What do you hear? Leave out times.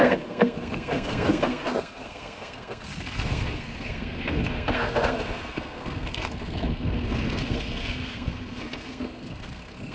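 Mountain bike rolling down a rough, dry trail: tyres running over dry fallen bamboo leaves and rocks, with scattered knocks and rattles from the bike over bumps. Wind buffets the microphone.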